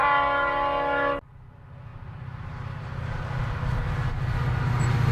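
Train horn sounding a chord for about a second and a half, cut off abruptly, then a train approaching, its rumble and hum growing steadily louder.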